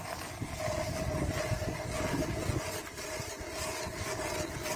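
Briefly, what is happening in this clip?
Powered ice auger drilling a hole through the ice.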